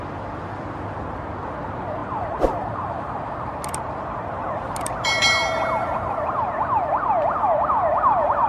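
Emergency-vehicle siren in a rapid yelp, its pitch sweeping up and down about three times a second and growing slightly louder. A few sharp clicks and a short bright chime sound about five seconds in.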